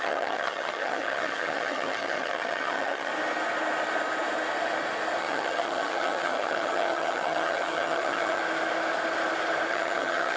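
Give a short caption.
Countertop blender motor running steadily, puréeing vine-ripened tomatoes to a thin liquid.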